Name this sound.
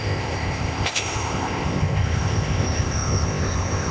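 diesel locomotive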